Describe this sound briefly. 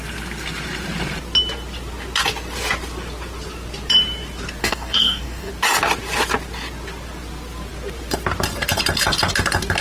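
A spoon stirring pomegranate seeds in a glass mixing bowl, with irregular clinks and scrapes against the glass.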